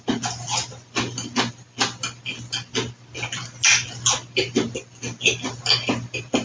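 A person chewing a mouthful of frosted cookie: a run of small, irregular mouth clicks and smacks, a few a second, with one louder smack about three and a half seconds in.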